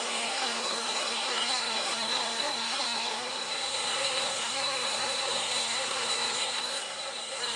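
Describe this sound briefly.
CNC milling machine running its spindle, a small end mill engraving and cutting a brass plate: a loud, steady machining whine.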